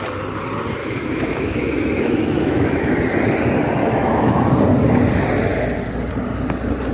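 A motor vehicle passing by: its engine and tyre noise build to a peak about four and a half seconds in, then fade.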